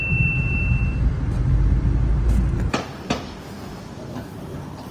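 Low rumble of road traffic, like a bus or truck going by, that cuts off abruptly about two and a half seconds in. Two sharp clicks follow, then quieter street noise.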